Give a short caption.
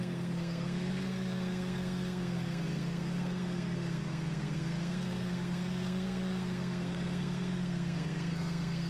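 DJI F450 quadcopter's four brushless motors and propellers humming in flight, heard from a camera mounted on the frame.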